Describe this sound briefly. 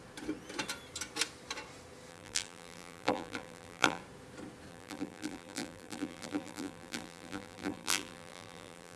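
Small screws being backed out of a metal front panel with a screwdriver: irregular light metallic clicks and ticks as the driver turns and the screws are lifted out and set down on the workbench.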